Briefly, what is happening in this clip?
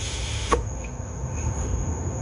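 A lighter clicked and held to a glass pipe's bowl.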